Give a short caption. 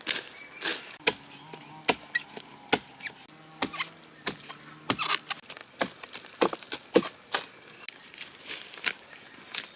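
Chickens clucking.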